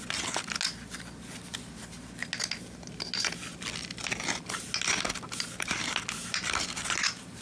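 Klein Tools hand reamer twisted inside the cut end of a short metal conduit nipple, scraping off the burr in irregular short scrapes and clicks.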